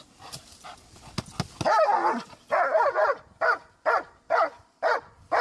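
German Shepherd barking at a helper holding a bite sleeve: a few sharp knocks, then loud barks from about one and a half seconds in that settle into a steady run of about two barks a second.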